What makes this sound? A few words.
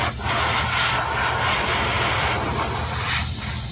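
airbrush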